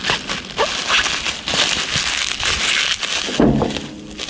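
Bubble wrap and plastic packaging being crinkled and pulled open by gloved hands, a continuous rustling crackle, with a brief vocal sound about three and a half seconds in.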